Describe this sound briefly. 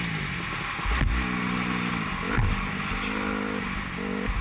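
Dirt bike engine revving up hard and backing off again and again as the bike accelerates down straights and slows for corners, heard from a camera on the rider's helmet.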